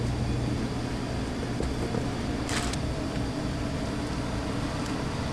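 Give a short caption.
Steady low mechanical hum of restaurant-kitchen equipment, with a few sharp clinks scattered through it.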